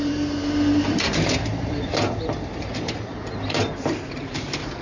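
The level crossing's warning tone dies away about a second in. Then the barrier's hinged picket skirt clanks and clicks several times as the barrier lifts and the pickets fold together, over a low steady hum.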